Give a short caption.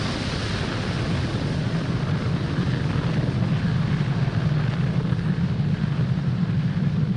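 Falcon 9 first stage's nine Merlin 1D engines during ascent: a steady, loud, rushing rumble.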